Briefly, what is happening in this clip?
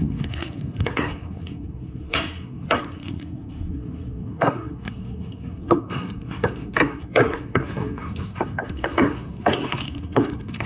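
Irregular crackling and sharp clicks as a thin white plastic strip is handled and pulled by hand, over a faint steady hum.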